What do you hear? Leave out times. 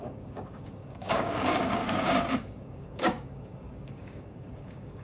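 Irregular plastic clicks, knocks and clatter as the lids and front cartridge access door of an HP DeskJet Plus 4132 printer are opened and handled.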